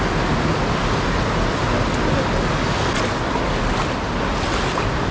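Fast-flowing mountain stream rushing steadily, a constant hiss of moving water.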